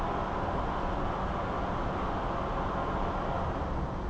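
Steady low rumbling background noise, even in level, with no distinct knocks or clicks.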